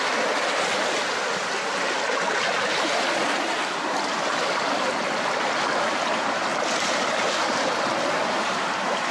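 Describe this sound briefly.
Choppy, wind-driven waves breaking and splashing against shoreline rocks and driftwood.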